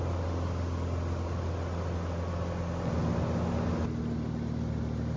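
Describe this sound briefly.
Light aircraft's piston engine and propeller droning steadily, heard from inside the cabin.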